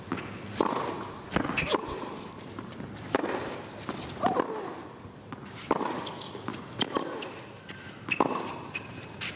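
Tennis rally on a hard court: a serve, then the ball struck back and forth by racquets, a sharp pop about every second, with a player's short grunt on several of the shots.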